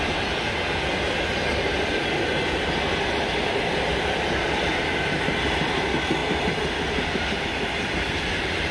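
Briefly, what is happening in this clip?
An EP2K electric locomotive hauling a long passenger train, growing louder as it approaches and passes while accelerating on its rheostat (starting-resistor) positions.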